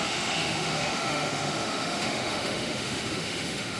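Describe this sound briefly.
TransNusa twin-engine jet airliner's engines running at low power while it taxis, a steady rushing hum with a low drone.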